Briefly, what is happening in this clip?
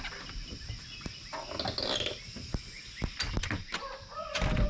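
Clicks and knocks of a glass storm door's handle and latch being worked.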